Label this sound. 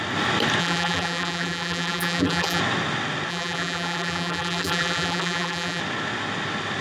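loom bands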